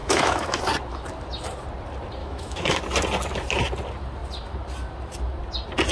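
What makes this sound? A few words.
plastic sheet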